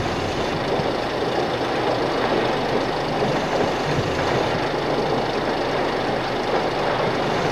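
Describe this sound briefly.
Steady drone of engines running while mobile cranes unload a fishing boat's catch at the quay.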